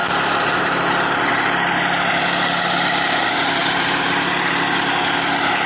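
Steady outdoor ambience: an even hiss with a constant high-pitched insect drone over it and a faint low hum beneath.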